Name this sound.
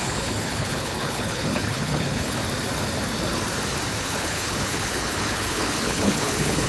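train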